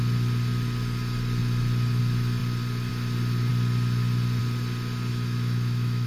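A steady low hum with a few overtones, swelling and easing gently every couple of seconds; it fades in and fades out.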